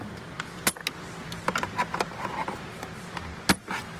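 Plastic retaining tabs on a car's air filter housing being pried and popped off with a flat metal tool: a string of sharp clicks and snaps, the loudest about a second in and near the end.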